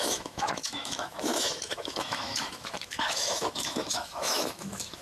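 Close-miked wet chewing and slurping of thick noodles in sauce, irregular mouth sounds coming every half second or so.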